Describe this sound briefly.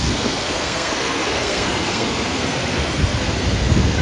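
Steady rush of a mountain stream tumbling over boulders in rapids.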